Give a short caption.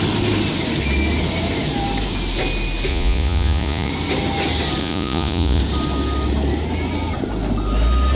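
Caterpillar 950 GC wheel loader's diesel engine running under load as its bucket pushes through crushed basalt stone, with stones grinding and rattling.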